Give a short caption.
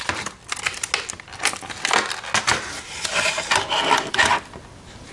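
Clear plastic blister pack being pried open and its cardboard backing torn away.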